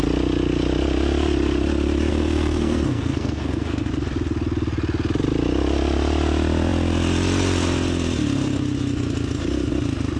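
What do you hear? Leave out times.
Yamaha Raptor 700 sport quad's single-cylinder four-stroke engine running under load while being ridden on a dirt track, its revs rising and falling several times through acceleration and turns.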